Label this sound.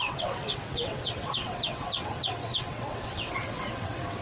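bird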